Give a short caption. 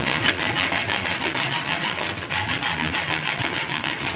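Metal rasping in quick, even strokes on a seized, rusted bolt in an old stove's sheet-metal cabinet as it is notched and worked to be cut off.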